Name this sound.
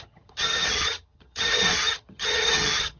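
cordless drill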